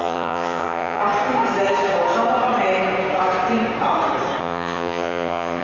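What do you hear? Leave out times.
Voices in a large, echoing rink hall, from spectators or a public-address announcer, with many short sharp clicks scattered through.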